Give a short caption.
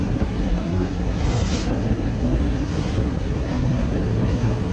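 Heavy wind buffeting the microphone over the rush of water along the hull of a Viko 21 sailboat under sail.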